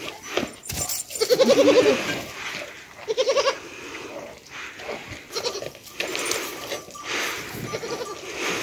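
Young goat bleating: a loud, wavering bleat about one and a half seconds in, a shorter one about three and a half seconds in, and fainter bleats later on.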